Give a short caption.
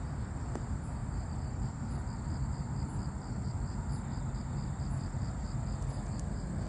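Crickets chirping in the night.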